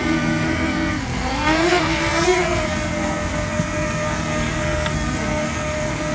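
DJI Mini 2 drone's propellers whining steadily as it hovers close by. Just under one and a half seconds in, the pitch dips and then swings back up as the motors change speed.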